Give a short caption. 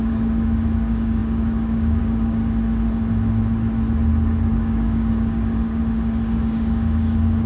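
A steady low hum holding one constant tone, over an even background of room noise.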